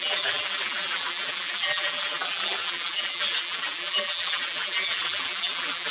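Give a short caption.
Blended dried-chili paste with onion and lemongrass sizzling in oil in a steel wok. It is being stirred with a metal spatula that scrapes and clinks against the wok now and then.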